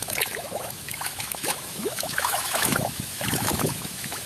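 Muddy water sloshing and splashing in a basin as a toy ladder truck is rubbed and scrubbed in it by hand, in irregular uneven splashes.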